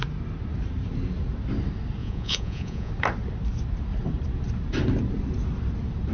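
Fly-tying scissors snipping twice, about a second apart, trimming off excess material at the vise.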